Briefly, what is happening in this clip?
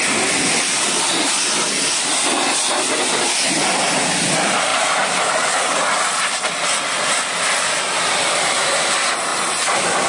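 Pressure-washer lance spraying a high-pressure water jet onto a car's body and wheel: a steady hiss of spray on the panels.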